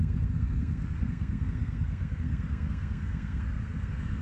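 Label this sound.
tractor engine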